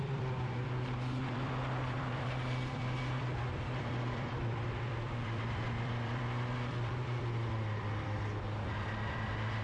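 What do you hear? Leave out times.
Open-wheel race car's engine running under load, heard onboard.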